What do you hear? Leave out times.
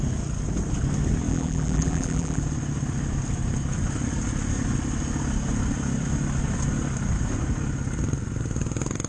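Dirt bike engine running under load as it is ridden along a rough single-track trail.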